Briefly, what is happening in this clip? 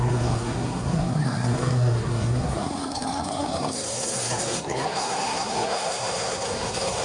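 Stihl petrol line trimmer running at high revs and cutting grass, its engine note wavering as the head swings through the growth.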